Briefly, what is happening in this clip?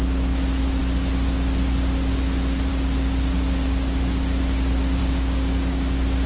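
Steady low electrical hum of a few fixed tones with faint hiss, unchanging throughout; no kart engine or other event is heard.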